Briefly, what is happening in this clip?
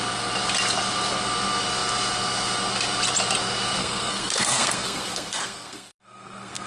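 Steady hum of running laboratory equipment, with scattered clicks and knocks of plastic tubes and lab ware being handled.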